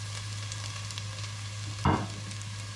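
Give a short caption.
Chopped garlic sizzling in hot oil in a stainless steel pot.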